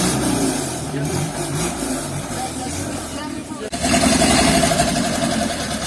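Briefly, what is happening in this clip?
UAZ off-road vehicle engines revving under load while driving through deep mud and ruts.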